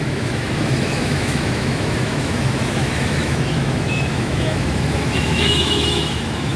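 City street traffic, mostly motorbikes and some cars, running and passing by in a steady low engine hum.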